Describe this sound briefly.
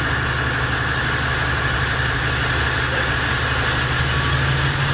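Regional train heard from an open carriage doorway.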